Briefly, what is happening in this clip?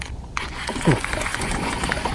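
Baitcasting reel being cranked.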